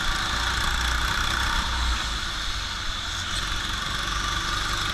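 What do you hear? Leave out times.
Go-kart engine running through a lap.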